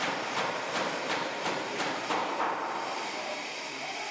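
Repeated sharp knocks, about three a second, over a steady hiss; they stop about three seconds in.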